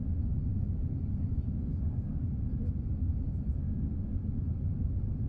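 Steady low cabin rumble of an Airbus A380 in flight: the four Rolls-Royce Trent 900 engines and rushing airflow heard through the cabin wall, with a faint steady whine above it.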